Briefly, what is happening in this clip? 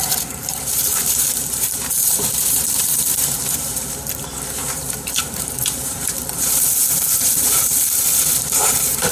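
Wet, close-up eating sounds: chewing and sucking on bone-in chicken feet, with a few sharp smacks and clicks.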